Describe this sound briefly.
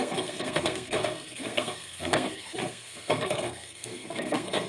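A metal spoon stirring grated raw mango sautéing in oil in a kadai: irregular scrapes and taps of the spoon against the pan over a light sizzle.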